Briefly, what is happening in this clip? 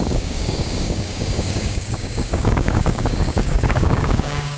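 Q800 multirotor drone's motors and propellers running up on the grass, the downwash buffeting the onboard camera's microphone with a rough, crackling rush of air.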